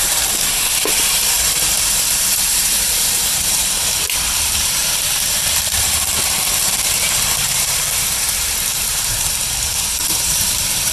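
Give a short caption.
N-scale model trains running on sectional track: a steady whirring hiss of motors and wheels, broken by several sharp clicks at irregular intervals.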